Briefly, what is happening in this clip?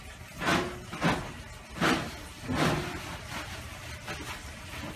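Water running from a tap into a bathroom sink during handwashing, with small splashes.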